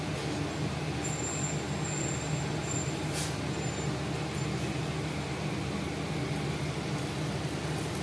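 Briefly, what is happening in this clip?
Pancakes frying on a non-stick tawa, butter foaming at their edges: a steady low sizzle over a constant hum, with a few faint ticks.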